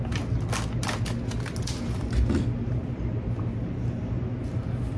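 Scattered light clicks and crinkles from a foil snack-bar wrapper being handled, in two clusters, over a steady low hum.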